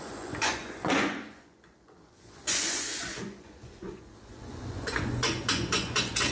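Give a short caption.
Pneumatic tyre-changing machine at work: a few sharp clicks.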